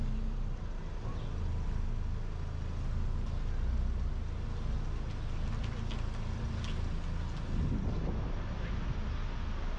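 City street traffic: a steady low rumble of vehicle engines, with a few faint clicks over it.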